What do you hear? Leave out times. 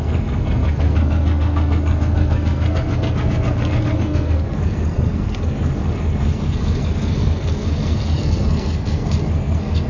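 Boat engine running at a steady speed.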